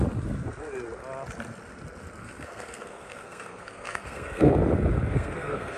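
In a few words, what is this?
wind noise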